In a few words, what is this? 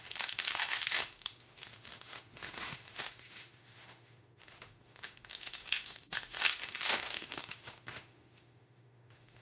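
card pack wrapper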